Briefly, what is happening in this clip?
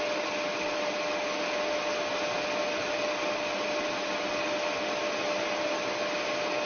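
Vertical milling machine with an end mill side-milling the edge of a metal bar: a loud, steady cutting noise with a whine that starts suddenly just after the opening.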